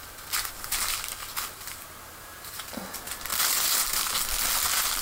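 Plastic protective film on a diamond painting canvas crinkling and rustling as it is handled. A few light clicks come early, and the crinkling is loudest from about three to four and a half seconds in.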